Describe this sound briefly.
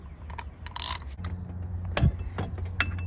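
Ratchet wrench clicking in short irregular runs as it turns the plastic cap off an oil filter housing.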